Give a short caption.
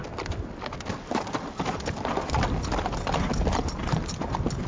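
Horse hooves clip-clopping on the ground in a continuing series of irregular hoofbeats.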